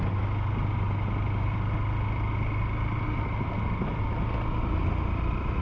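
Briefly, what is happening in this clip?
Honda CG 150 Fan motorcycle's single-cylinder four-stroke engine running steadily as the bike is ridden along the road.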